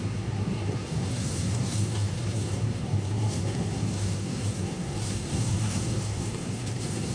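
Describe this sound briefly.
Shrimp sizzling on a steel teppanyaki griddle, with scattered clicks and scrapes of metal spatulas on the plate over a steady low hum.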